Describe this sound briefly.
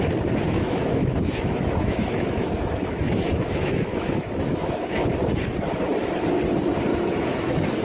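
Wind buffeting the microphone in uneven gusts, over waves breaking and washing against a sloped concrete seawall.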